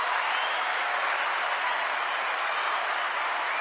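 Canned crowd applause with some cheering: a steady, dense wash of clapping that starts to taper off near the end.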